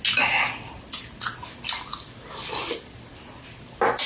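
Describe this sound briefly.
Close-up chewing of boiled pork, with wet smacking and clicking mouth sounds, and slurping of sinigang broth from a spoon.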